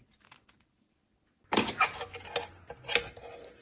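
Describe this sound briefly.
Sparse kitchen handling noises.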